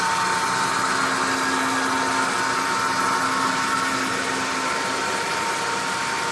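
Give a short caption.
HO scale model freight train running on the layout: a steady motor whine over the hiss of wheels rolling on the track.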